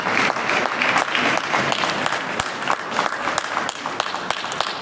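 Sharp, echoing clicks coming several times a second at irregular intervals.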